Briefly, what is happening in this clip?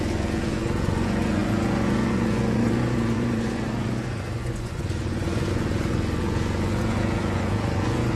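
Side-by-side UTV engine running under load while driving through deep snow, easing off briefly a few times.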